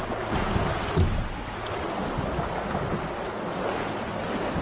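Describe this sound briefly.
Shallow river riffles rushing and splashing around a kayak as it runs through the rapids, with wind buffeting the microphone.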